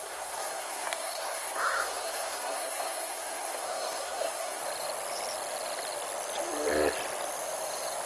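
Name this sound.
wild dog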